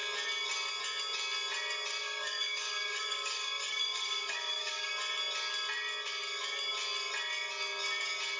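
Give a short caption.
Orthodox church bells rung by a bell ringer pulling the clapper ropes by hand, several bells sounding together in a fast peal that carries on without a break.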